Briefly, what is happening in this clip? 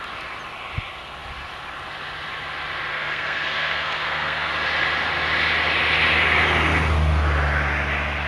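Airplane flying overhead.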